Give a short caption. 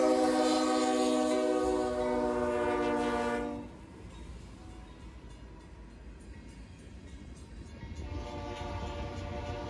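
Air horn of an approaching CSX freight locomotive sounding long, long, short, short, long, the pattern of a grade-crossing warning.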